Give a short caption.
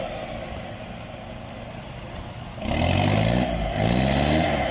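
Off-road 4x4's engine revved hard in three spells, each with repeated climbs in pitch, as it pushes through mud and water. A steady low engine hum runs underneath.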